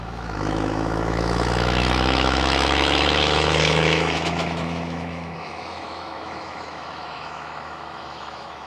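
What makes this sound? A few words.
truck engine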